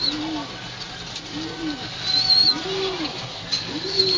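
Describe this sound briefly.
Domestic pigeon cooing softly.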